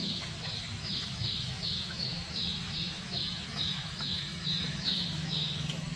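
High-pitched chirps repeating evenly, about two or three a second, each dropping slightly in pitch, stopping near the end, over a steady low hum.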